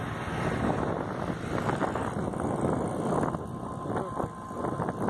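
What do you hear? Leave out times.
Wind buffeting the microphone of a moving two-wheeler, with the engine's running drone underneath; a steady, gusty rush throughout.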